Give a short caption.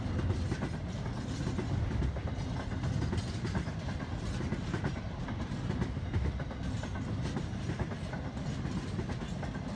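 Container wagons of an intermodal freight train rolling past: a steady noise of steel wheels running on the rails, with a continual run of wheel clicks over the rail joints.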